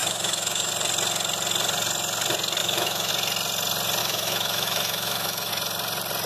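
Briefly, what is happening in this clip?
Scroll saw running, its reciprocating blade cutting small inside openings through 3/4-inch pine.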